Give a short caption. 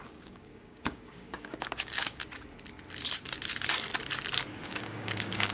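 Foil wrapper of a hockey card pack being torn open and crinkled by hand.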